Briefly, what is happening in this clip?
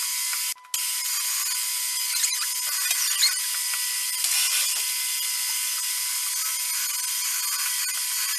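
Milling machine spindle running with a twist drill boring into a metal bar, a steady whine with scratchy cutting noise.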